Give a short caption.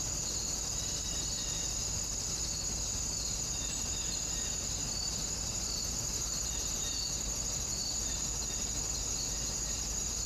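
Steady high-pitched insect stridulation, like crickets.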